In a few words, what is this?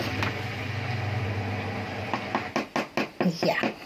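flour container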